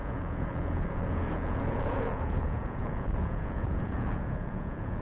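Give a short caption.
Motor scooter under way: steady engine and road noise, with rushing air on a handlebar-mounted microphone.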